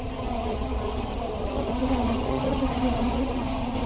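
DJI Mini 3 Pro drone hovering, its propellers giving a steady buzzing hum whose pitch wavers slightly.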